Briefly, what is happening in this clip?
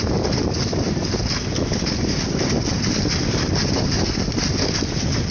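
Wind buffeting the microphone as a steady low rumble, over the sputtering splash of an air-lift hand-drilled well: air driven down a 2-inch PVC drill stem pushes sandy water and cuttings out of the stem's top spout onto the mud pit.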